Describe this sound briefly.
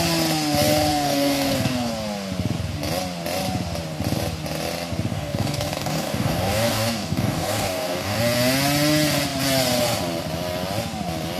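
Dirt bike engine revving up and down in repeated swells as it is ridden through a rocky stream, with rushing water and splashing underneath.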